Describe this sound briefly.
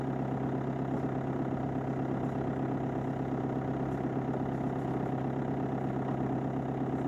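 BMW E46 320d's four-cylinder turbodiesel idling steadily at the exhaust after a cold start, with no revving.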